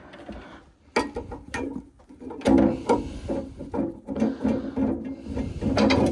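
Irregular clicks, knocks and metallic rattling from hand work inside a gas boiler: screws being undone and a metal frame being worked free, with the loudest knock a little under three seconds in.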